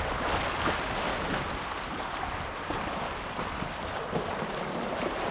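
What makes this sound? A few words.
river rapids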